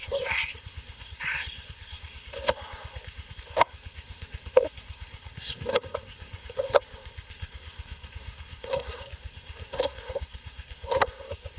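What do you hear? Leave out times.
Kitchen knife chopping tomato on a wooden cutting board.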